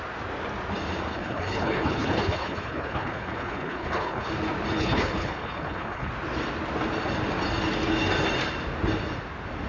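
Vintage electric freight tram rolling slowly over pointwork, its steel wheels rumbling and clacking over the rail joints, with a few sharp clicks.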